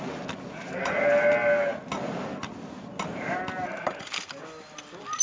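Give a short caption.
Livestock bleating several times, each a short wavering call.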